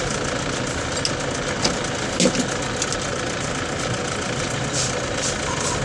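Steady low background hum with a few light ticks of wires and alligator clips being handled, and one sharper click about two seconds in.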